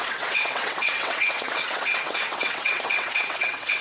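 Hyoshigi wooden clappers struck in a quickening series of sharp, ringing clacks, from about two and a half to about five a second: the kizami that signals the curtain opening on a puppet play.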